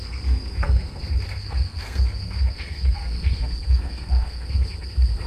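Steady high-pitched insect chirping over an irregular low rumble, with faint short squeaks and suckling noises from dachshund puppies nursing at their mother.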